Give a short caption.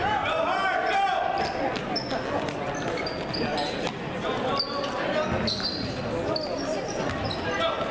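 Basketball game play on a hardwood gym court: the ball bouncing as it is dribbled.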